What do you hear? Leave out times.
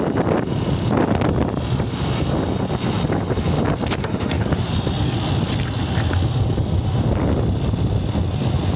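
Loud, steady wind rushing over the microphone of a phone carried on a moving motorcycle, mixed with the low hum of its engine and road noise.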